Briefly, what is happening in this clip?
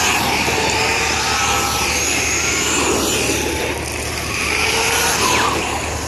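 Several electric RC short-course trucks (Traxxas Slash 4x4) racing, their motors whining in pitches that rise and fall as they accelerate and pass, over a steady hiss.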